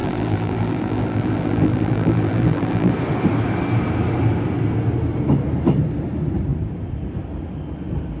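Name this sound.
diesel train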